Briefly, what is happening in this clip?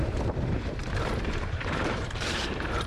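Wind rushing over the camera microphone on a downhill mountain-bike run, with tyre noise and the bike rattling over rough trail.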